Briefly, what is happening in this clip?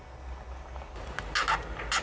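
A metal hobby tool scraping and mashing plastic sprue in a small dish of liquid plastic cement to make sprue goo.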